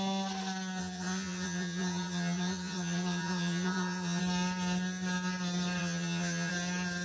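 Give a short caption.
Dremel rotary tool with an aluminum oxide grinding stone spinning at a steady high whine.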